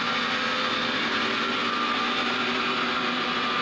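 Powered-up CNC lathe giving off a steady electrical hum and whir, with a few faint constant tones and no change in pitch or level.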